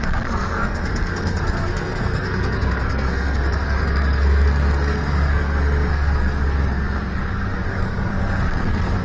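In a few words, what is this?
bus engine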